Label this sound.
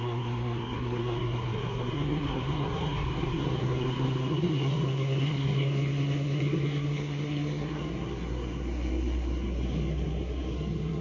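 diesel locomotive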